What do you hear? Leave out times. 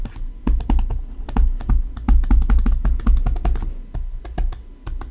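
Stylus tapping and clicking against a tablet screen during handwriting: a quick, irregular run of small clicks.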